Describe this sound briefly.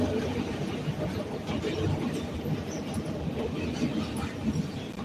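CTA Red Line 'L' train running on elevated track, heard from inside the car.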